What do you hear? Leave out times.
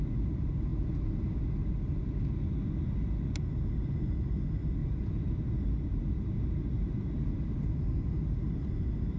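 Steady low roar inside a Boeing 737 cabin on approach: engine and airflow noise over the extended flaps.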